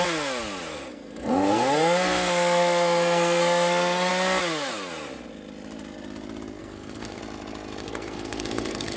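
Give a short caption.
Small handheld chainsaw cutting upright olive branches, its motor pitch swooping up and down as it revs and bites into the wood.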